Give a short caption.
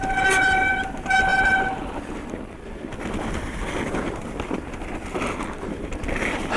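Mountain bike brakes squealing.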